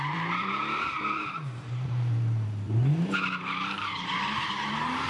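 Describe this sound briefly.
Toyota Supra Mk IV drifting in circles.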